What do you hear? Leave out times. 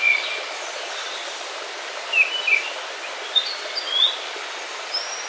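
Small forest stream running over rocks as a steady rushing hiss, its low end filtered out.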